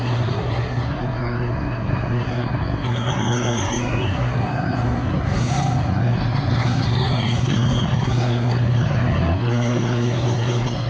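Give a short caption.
Rotisserie corn roaster turning its racks.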